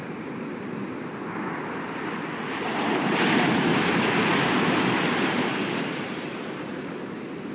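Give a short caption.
Ocean surf.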